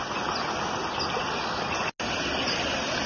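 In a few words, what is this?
stream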